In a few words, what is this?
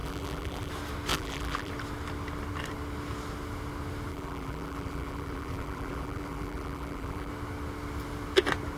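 ambient noise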